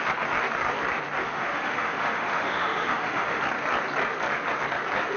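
A crowd applauding: steady, continuous clapping.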